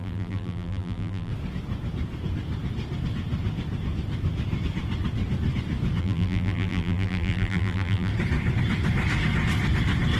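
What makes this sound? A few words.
steam train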